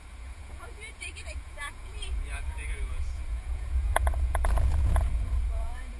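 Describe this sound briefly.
Low rumble of a car being driven hard around an autocross course, heard inside the cabin.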